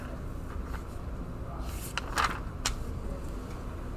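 Classroom room noise: a steady low hum, with two short clicks and a brief rustle a little over two seconds in.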